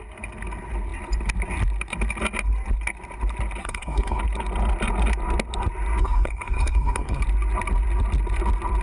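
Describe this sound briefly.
Wind buffeting the microphone of a bike-mounted action camera, over the rattle and bumps of a mountain bike running down a rough dirt trail.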